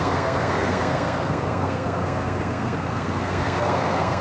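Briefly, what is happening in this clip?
Harbour ambience.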